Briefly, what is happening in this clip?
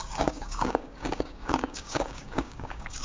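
Freezer frost being bitten and chewed, close-miked.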